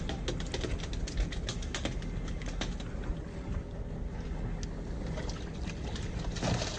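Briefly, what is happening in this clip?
A boat engine idles steadily.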